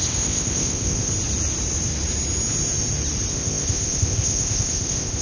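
Outdoor ambience: a steady high-pitched drone of insects over a low rumble.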